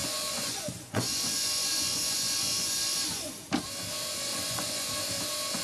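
The Gentle Roller wet felt rolling machine's electric drive running, rocking the felt bundle forward and backward. Its steady hum winds down with a falling whine, pauses, and restarts with a sharp click as the drive reverses, twice, about two and a half seconds apart.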